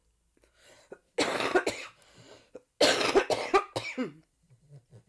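A woman coughing: two loud coughs about a second and a half apart.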